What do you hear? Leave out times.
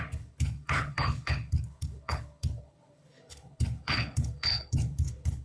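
A pestle pounding soft candied carrot (carrot murabba) in a stone mortar.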